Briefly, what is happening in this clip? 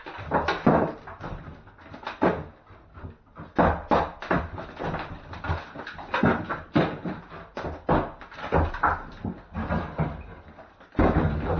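Irregular knocks, bangs and scrapes of hand strip-out work, timber and wall linings being prised and pulled away from around a window frame.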